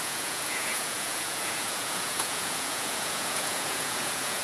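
Steady rushing hiss of flowing water in a narrow rock gorge, even and unbroken.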